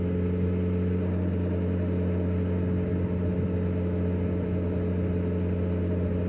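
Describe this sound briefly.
Kawasaki Z900RS inline-four engine through its stock exhaust, running steadily under way on the road, with three brief dips in revs that recover straight away.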